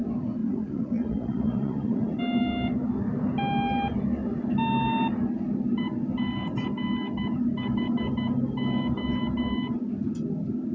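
Morse code from a CW beacon built on an STM32 and an SI4432 transmitter, heard as a beat tone through an RTL-SDR receiver's audio. First come three short tones, each a step higher in pitch. Then a tone near 1 kHz keys on and off in dots and dashes for about four seconds, over a steady low hum.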